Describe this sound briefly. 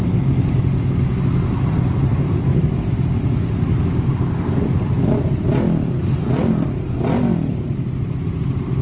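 A group of motorcycle engines idling together.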